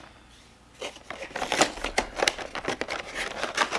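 Cardboard collection box and its clear plastic insert being handled and opened: a quick, irregular run of crinkles, clicks and scrapes starting about a second in.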